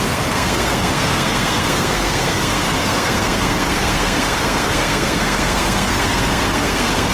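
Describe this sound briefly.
Water fountain jets spraying and splashing in a steady, even rush.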